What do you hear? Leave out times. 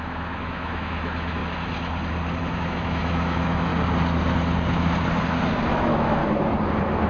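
Highway traffic passing close by.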